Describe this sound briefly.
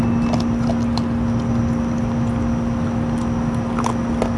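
Raccoon eating dry pet food kibble from a bowl close to the microphone: scattered crunches and clicks.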